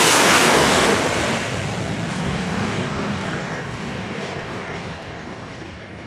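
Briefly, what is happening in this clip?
F-35C fighter jet engine noise. First a steady jet whine with a high tone.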